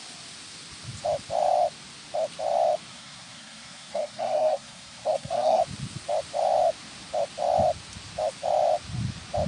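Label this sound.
dove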